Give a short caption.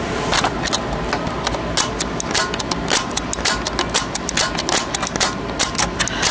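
A boy's scary mouth sounds.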